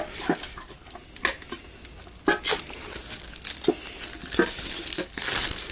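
Plastic shrink-wrap crinkling and tearing as a metal Yu-Gi-Oh Mega Tin is unwrapped and handled, with scattered sharp clicks and knocks throughout and a longer swish of plastic about five and a half seconds in.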